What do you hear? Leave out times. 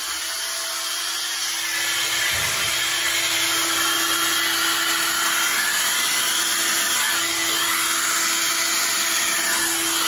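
Hair dryer running steadily at full blow, with a constant motor whine under the rush of air.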